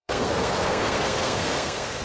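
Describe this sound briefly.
Ocean surf.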